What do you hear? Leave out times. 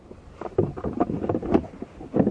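Hard plastic knocks and clatter as a kayak's pedal-drive propeller unit is handled and seated in its well in the hull, with scattered clicks as it is strapped down.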